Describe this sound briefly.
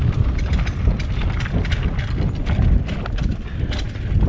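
Mountain bike riding down a dirt flow trail: wind buffets the microphone with a deep rumble, and the bike rattles over the bumps with many irregular sharp ticks and knocks.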